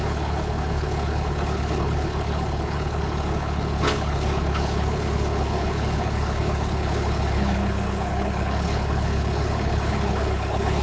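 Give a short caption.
Bobcat A300 skid-steer loader's diesel engine running steadily while it handles logs on a flatbed trailer.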